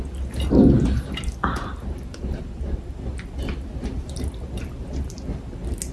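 Wet, squishy sounds of dressed green papaya salad with squid and shrimp sliding out of a mortar onto a plate as it is scraped out by hand, with scattered light clicks. A louder squelch comes about half a second in.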